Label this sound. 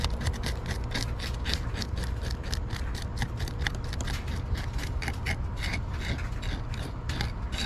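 fish scaler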